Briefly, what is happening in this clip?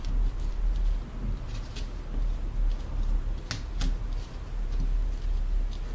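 Hands handling paper on a desk with a small metal craft tool: light rustles and small clicks.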